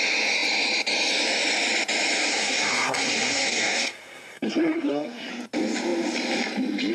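Recorded court-hearing audio played back through loudspeakers: a loud steady hiss, broken by brief dropouts about once a second, cuts off about four seconds in. After a short pause a voice on the recording starts speaking.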